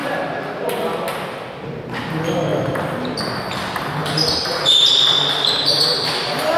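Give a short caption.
Table tennis play: the ball clicking off the paddles and bouncing on the table in quick runs of sharp clicks, with indistinct voices talking in the background.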